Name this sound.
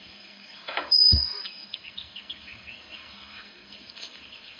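musk duck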